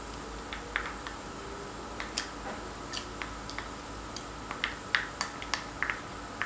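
Irregular light clicks and taps of a wooden stir stick and small paint cups being handled while paint is mixed, thickest and loudest about four and a half seconds in.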